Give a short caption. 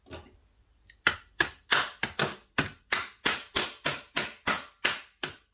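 Plastic film lid of a microwave ready-meal tray being stabbed through again and again to vent it.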